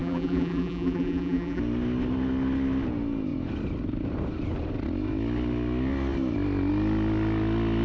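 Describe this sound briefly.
Single-cylinder trail motorcycle engine running under load, its pitch rising and falling again and again as the throttle is opened and closed.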